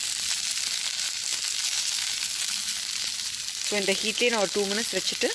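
Chicken pieces sizzling on aluminium foil over a hot grill: a steady hiss with faint crackles, with a voice over it from about three and a half seconds in.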